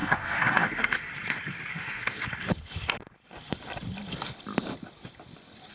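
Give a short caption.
Muffled underwater noise of pool water rushing and gurgling past a waterproof compact camera as a swimmer moves along the bottom.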